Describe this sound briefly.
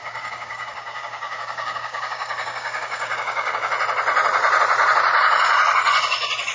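HO scale model freight train rolling past on sectional track, its wheels rattling and clicking quickly along the rails.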